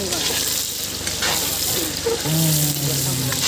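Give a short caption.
Food deep-frying in hot oil: a steady sizzle with a few brief crackles.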